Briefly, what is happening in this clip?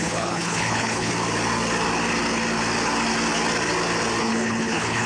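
Engine of a wooden cargo boat running steadily with a constant low hum as the boat passes close by through a sluice gate, over the rushing and churning of its wake and the current through the gate.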